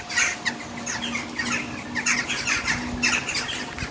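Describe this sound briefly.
A flock of birds calling overhead.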